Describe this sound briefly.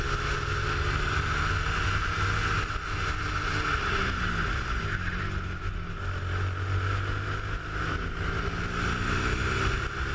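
A 270cc kart engine running hard at racing speed. Its pitch drops and climbs again several times as the kart slows for bends and accelerates out, over a steady high whine.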